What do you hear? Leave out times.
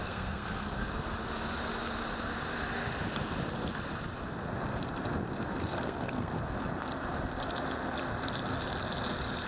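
Solowheel electric unicycle riding over wet pavement: the hub motor whines steadily over the hiss of the tyre on the wet road.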